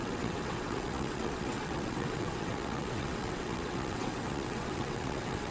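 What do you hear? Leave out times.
Diesel locomotive of a standing train idling close by: a steady low engine hum.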